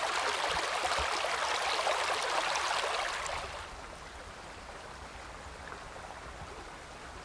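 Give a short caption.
Shallow rocky stream rushing.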